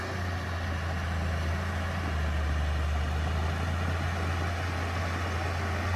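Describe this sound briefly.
Komatsu D31P bulldozer's diesel engine running steadily with a deep hum, its note swelling slightly now and then.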